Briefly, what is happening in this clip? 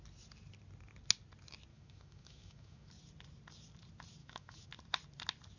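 Screwdriver tips clicking and scraping against the small screws and plastic body of a Shimano spinning reel as they are worked loose. The clicks are sharp and irregular and come in clusters.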